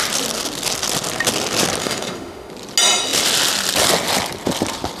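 Paper food wrapper being crumpled and handled, a dense crinkling rustle, with a sudden sharp crackle about three seconds in, the loudest moment.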